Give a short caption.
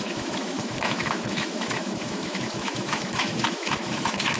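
Two kittens eating cat food from a plate: faint, irregular chewing clicks and smacks, a few of them sharper, against a low room hum.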